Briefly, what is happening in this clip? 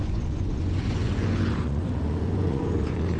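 Dune buggy engine running hard while driving over sand dunes, its pitch rising and falling again and again as the throttle opens and eases. A few brief rushes of higher noise break in over the engine.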